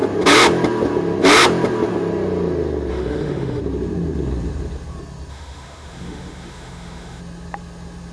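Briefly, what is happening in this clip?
1993 Mercedes-Benz 500E's 5.0-litre V8, breathing through a Magnaflow two-into-one catalytic converter, 3-inch pipe and single Magnaflow muffler, revved while parked. Three quick throttle blips open it.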